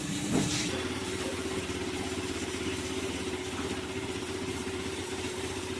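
Motorcycle wash-bay pressure washer running: a steady motor hum with a water jet hissing against a motorcycle's muddy rear wheel and tyre. The hum shifts to a lower, steadier note about half a second in, and the sound cuts off abruptly just before the end.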